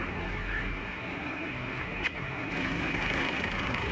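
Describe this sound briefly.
Industrial bartack sewing machine, set up for zigzag stitching, running steadily as it stitches a label onto fabric.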